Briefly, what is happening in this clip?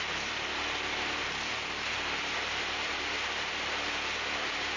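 Small stationary engine driving a drilling rig, running steadily at a constant speed.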